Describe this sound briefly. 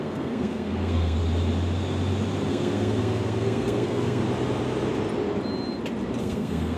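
Hino 500 truck's diesel engine running under way, heard from inside the cab, its note drifting up and down with engine speed, with stretches of heavier low rumble.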